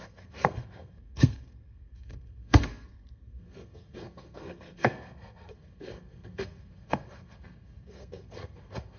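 Chef's knife cutting through a raw eggplant and knocking down onto a plastic cutting board: a run of irregular sharp knocks, a few much louder than the rest, as the eggplant is sliced into rounds and then into pieces.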